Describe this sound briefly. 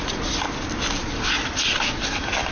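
Glossy catalogue pages being handled and turned by hand: a quiet series of short paper rustles and brushes.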